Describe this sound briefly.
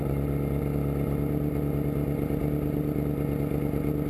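Superbike engines idling steadily on the starting line.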